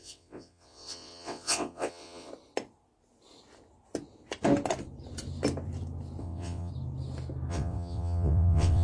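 Light metallic clicks and taps as the carburetor's top cover is worked down over its spring by hand. About halfway through there is a sharp click, then a steady low hum sets in and grows louder toward the end.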